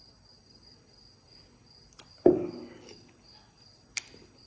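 Crickets chirping steadily in the background, a high, evenly pulsing trill. About halfway through comes a short, loud vocal sound, and near the end a single sharp click.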